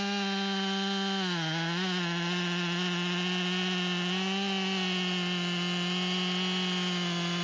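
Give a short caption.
Husqvarna 572 XP two-stroke chainsaw bucking through a thick red beech trunk.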